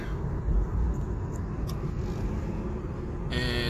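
Steady low rumble of a car's engine and tyres heard from inside the cabin while driving.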